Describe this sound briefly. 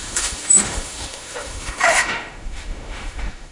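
Sheet metal being run through a slip roller.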